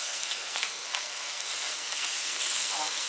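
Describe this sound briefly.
Whole chicken sizzling on a wire grill over hot charcoal, a steady hiss of cooking fat and marinade.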